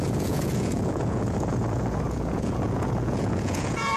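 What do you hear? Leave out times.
Wind rushing over the microphone, with the road noise of a moving group of road bicycles.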